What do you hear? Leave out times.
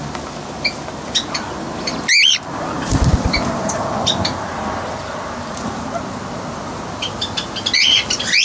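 Aviary birds calling.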